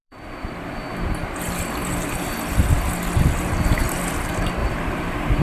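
A stream of water pouring into a stainless steel pot, splashing steadily as it fills, and cutting off suddenly near the end.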